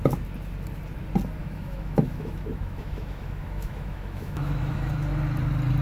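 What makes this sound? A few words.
knocking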